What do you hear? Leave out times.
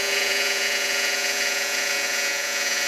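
Cordless jigsaw running and cutting through a metal panel, with a vacuum cleaner running alongside at the cut.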